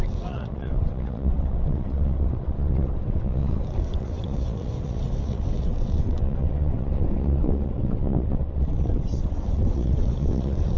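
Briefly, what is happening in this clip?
Wind rumbling steadily on the microphone over the water.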